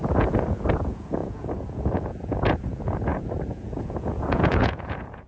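Wind buffeting the phone's microphone, a loud gusty rumble with irregular surges. It drops off sharply near the end.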